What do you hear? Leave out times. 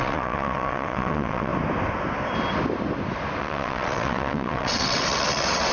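Diesel bus engines running as buses idle and manoeuvre at the stands, a steady low rumble.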